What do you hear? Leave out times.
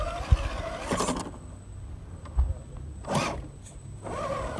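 Electric motor and gears of a radio-controlled crawler truck whining as it climbs rock.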